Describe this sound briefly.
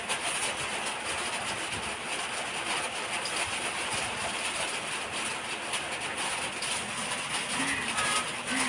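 A steady, even rushing noise with no clear events, unchanging throughout.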